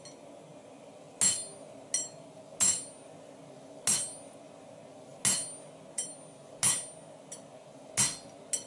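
Heavy hammer blows on the top die of a handmade fullering tool, driving it into a hot Damascus knife billet on an anvil: about seven ringing strikes, roughly one every second and a half, some followed by a lighter tap, over a steady low hum. The fuller is drawing out width behind the bolster of an integral knife.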